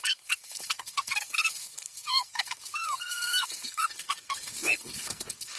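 A dog whining: a string of short, high whines that rise and fall, with one longer held whine about three seconds in.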